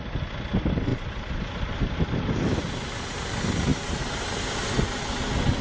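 Rough-terrain forklift's engine running as the machine rolls across gravel, a steady rumble with uneven low thumps. A hiss joins about two and a half seconds in.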